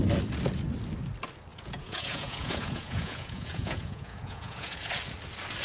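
Crunching, crackling scrape of shattered safety glass being cleared out of a car's side-window frame. A low rumble opens it, and thick, clicky crackling takes over from about one and a half seconds in.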